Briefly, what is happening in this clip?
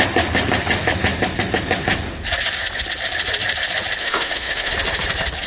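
A small engine or motor running with a rapid, even ticking clatter.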